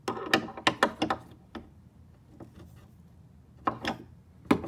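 Clicks and knocks of a screwdriver and metal eye-hook and turnbuckle hardware against a wooden shelf: a quick run of small clicks in the first second and a half, then a few louder knocks near the end.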